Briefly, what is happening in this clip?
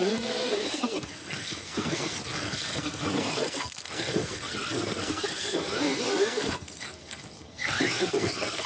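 Axial Ryft RBX10 RC rock bouncer's electric drive motor whining as it revs up and down in repeated bursts, with the tyres spinning and scrabbling over rock and loose dirt on a steep climb.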